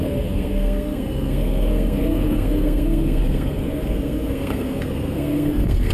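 Volvo EC140 excavator's diesel engine running, heard from inside the cab, with a hydraulic whine coming and going as the boom lowers the bucket. About six seconds in there is one heavy thump as the bucket comes down on the concrete slab.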